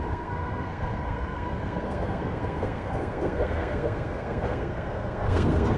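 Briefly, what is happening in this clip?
Hankyu 8000 series electric train, with its Toshiba IGBT inverter, running at speed: steady wheel-on-rail rumble under a thin traction-motor whine that rises slowly in pitch as the train gains speed.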